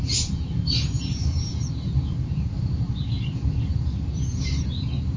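Newborn puppies squeaking: short, high chirps and squeals come and go several times, over a steady low rumble.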